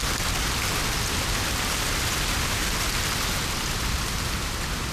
in a field of maize ... pre-amped mics in a SASS ... distant bird calls from carrion crow ... red-legged partridge ... the maize plants are dessicated and dead ... the plants are you used as cover for game birds ... pheasant ... red-legged partridge ... in the next few weeks the crop will be ploughed in ...